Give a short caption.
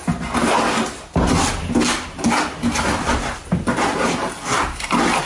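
Irregular scraping, rubbing and knocking from hand work on building materials, with a few heavy thumps.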